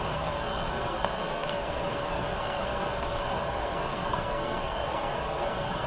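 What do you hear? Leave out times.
VW 1.8T turbocharged four-cylinder engine idling steadily while warming up, heard close from the open engine bay, with a steady whine running through it.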